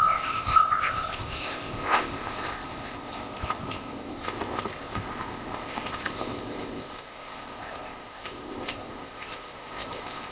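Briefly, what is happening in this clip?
A troop of Bolivian squirrel monkeys giving a steady stream of short, very high-pitched chirps and peeps, with bursts of leaf and branch rustling as they move through the treetop.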